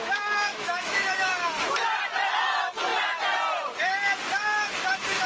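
A group of mostly women's voices chanting loudly together in a crowded bus. The same high, rising-and-falling call repeats about every half second.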